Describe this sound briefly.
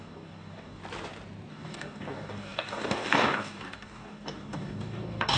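A vehicle engine running low as the trailer is moved out from under a hanging feed tote.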